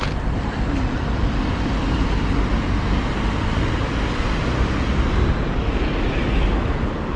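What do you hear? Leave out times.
Steady road-traffic noise in a town street.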